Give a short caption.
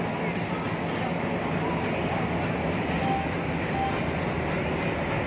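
A diesel locomotive hauling a passenger train rolls past close by at a station platform: a steady engine and wheel-on-rail noise.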